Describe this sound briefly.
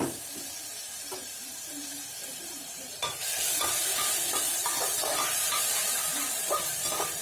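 Food sizzling as it fries in a pressure-cooker pot while a metal spatula stirs and scrapes against the pot.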